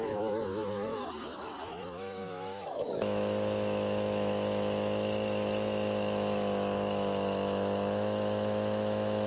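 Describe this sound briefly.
Stihl two-stroke chainsaw cutting through logs, its engine pitch rising and sagging as the chain bites and clears the cut.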